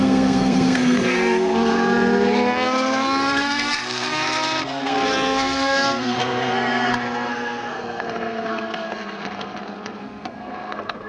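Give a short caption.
Sport motorcycle engines passing at speed, revving hard and changing up through the gears, the pitch climbing and dropping again and again.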